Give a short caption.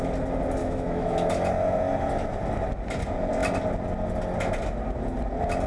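Toyota 86 race car's 2.0-litre flat-four engine heard from inside the cabin, accelerating hard through the gears: the revs climb and drop back at each shift, over and over. Scattered sharp clicks and rattles run through it.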